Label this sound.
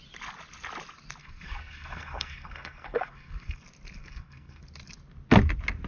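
thumps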